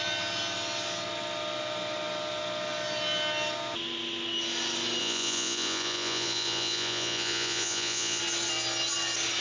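A jointer running steadily as a board is fed across its cutterhead, then, with an abrupt change about three and a half seconds in, a table saw running and ripping a board.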